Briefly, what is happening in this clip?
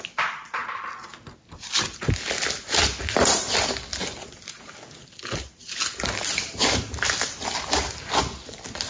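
Hands squeezing, folding and stretching a big mass of glossy slime with clay mixed in, giving dense, irregular sticky clicks and pops with brief pauses.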